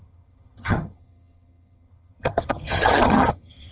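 A single dull thump about a second in, then a run of clicks and a loud scraping, rubbing rustle near the end: handling noise as the recording camera is picked up and moved across the counter.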